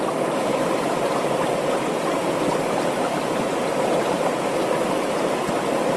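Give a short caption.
Fast, shallow stream rushing steadily down a narrow wooden-walled channel, an even, unbroken sound of running water.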